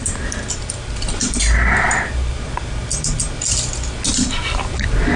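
Computer keyboard keystrokes: a few quiet, scattered taps, with one sharper click about five seconds in.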